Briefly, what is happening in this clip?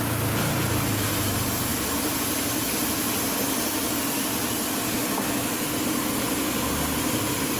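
Car-wash pressure washer running.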